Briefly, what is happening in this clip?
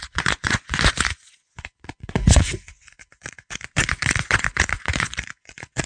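Crinkly wrapper being handled and torn open close to the microphone.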